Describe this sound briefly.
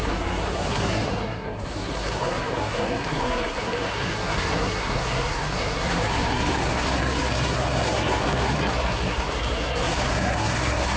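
Steady machinery rumble with a hiss over it.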